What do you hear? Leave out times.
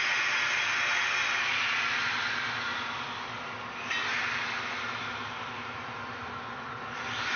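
Welding arc on a 6-inch steel pipe test joint, giving a steady crackling hiss.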